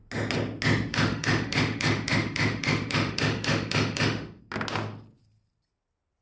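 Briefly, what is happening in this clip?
Small metal hand tools working on an old lighter's metal parts against a wooden bench: scattered clicks, taps and scrapes.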